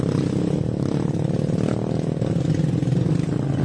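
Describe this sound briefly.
Habal-habal motorcycle engine running steadily and loudly at riding speed, with small rises and dips in pitch as the throttle changes.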